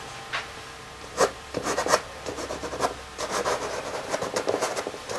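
Soft pastel stick stroking across paper, faint irregular scratchy strokes that start about a second in, as colour is blocked in over a sketch.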